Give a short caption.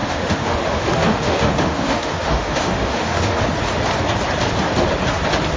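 Hailstones pelting down on cars and the ground: a loud, steady clatter of countless small impacts.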